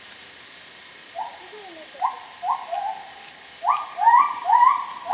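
A bird calling: a series of short, clear notes, first a softer run and then a louder run of about four notes near the end.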